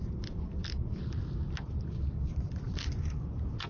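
Irregular sharp clicks and taps from a baitcasting reel being handled at its handle and drag, the strongest near the end, over a steady low rumble.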